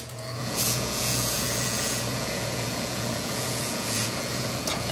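Tailor's hose-fed industrial steam iron pressing wool suit trousers: a steady machine hum with hiss switches on right at the beginning and holds.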